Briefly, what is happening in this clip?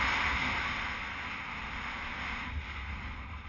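Wind rushing over a helmet-mounted camera on a moving dual-sport motorcycle, with the bike's road noise underneath.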